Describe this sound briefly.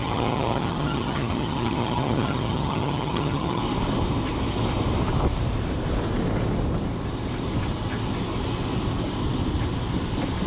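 White 4-270 four-wheel-drive tractor's diesel engine running steadily under load, pulling a strip-till toolbar.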